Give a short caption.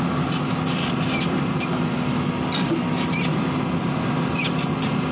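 New Holland Kobelco E80B midi excavator's diesel engine running steadily while the machine digs, with scattered sharp clanks and knocks from the working bucket and arm.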